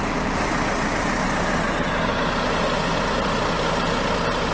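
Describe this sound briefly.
An engine running steadily at an even pitch.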